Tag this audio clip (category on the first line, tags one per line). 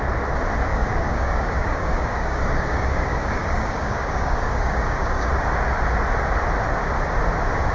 Soundscapes > Nature
meadow
alice-holt-forest
natural-soundscape
nature
field-recording
raspberry-pi
soundscape
phenological-recording